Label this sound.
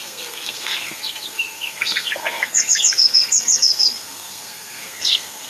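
songbird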